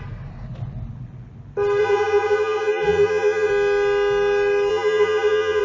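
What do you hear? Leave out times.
Two-note car horn held down in two long blasts.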